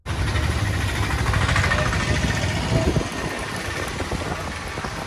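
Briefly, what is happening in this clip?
Wind rushing over the microphone and engine noise from a moving vehicle.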